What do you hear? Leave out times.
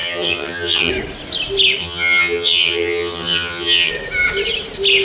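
Sparrows chirping over and over, short high chirps following one another through the whole stretch.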